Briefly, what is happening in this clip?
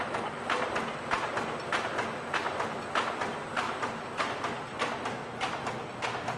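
Burger box making machine running at production speed.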